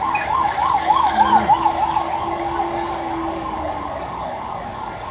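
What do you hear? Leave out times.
Emergency vehicle siren going past on the street.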